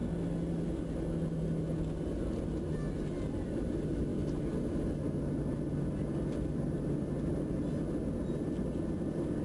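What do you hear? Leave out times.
Jet airliner cabin noise while taxiing: a steady low rumble of the engines at taxi power.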